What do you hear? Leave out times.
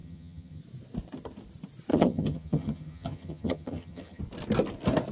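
Fishing rod and gear being handled.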